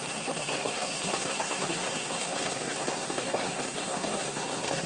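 Pressure canner heating on the stove with its vent sealed and pressure building: a steady faint hiss, with a faint thin whistle that fades out after about two seconds.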